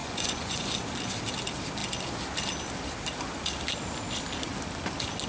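Screwdriver turning the terminal screw of a small metal inline fuse holder to clamp the power cable: light, irregular metallic clicks and scrapes.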